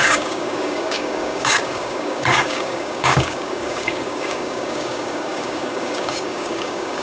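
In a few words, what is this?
spoon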